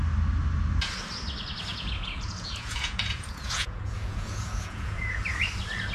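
Light clicks and rattles of steel parts and a small clamp being set on a steel welding table, with a bird chirping several times near the end. A low steady hum stops about half a second in.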